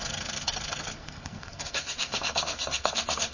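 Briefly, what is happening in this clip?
Small needle file rasping back and forth on hard plastic, flattening the snapped stub on a toy jet's broken tail fin.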